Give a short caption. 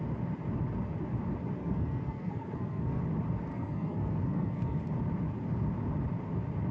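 Steady cabin noise of a Boeing 737-900 airliner in flight, heard from a window seat: a deep, even rumble of the CFM56 jet engines and rushing air, with a faint steady high tone above it.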